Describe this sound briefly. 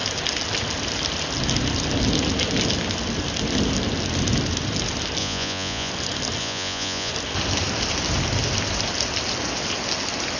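Heavy rain falling and pattering steadily during a thunderstorm.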